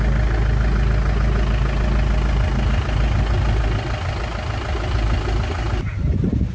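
Flatbed recovery truck's engine idling steadily with a low, even hum. It cuts off abruptly about five and a half seconds in, leaving a few faint knocks.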